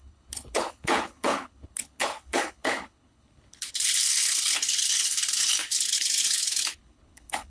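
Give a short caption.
Small neodymium magnetic balls clicking as they snap onto each other and onto the built wall, a string of sharp irregular clicks.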